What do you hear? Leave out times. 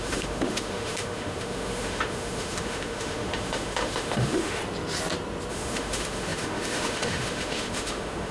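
A large sheet of origami paper being folded and creased by hand: soft, scattered crinkles and light taps of paper on the table, over a faint steady hum.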